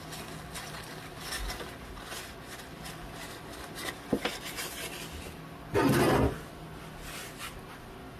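Tissue paper rubbing over a small volume-control circuit board as the penetrating lubricant is wiped off before greasing: soft rustling, with one louder short rustle of the tissue about six seconds in.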